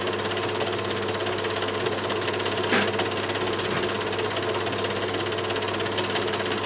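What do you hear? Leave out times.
Super 8 film projector running steadily, its mechanism making an even mechanical whir.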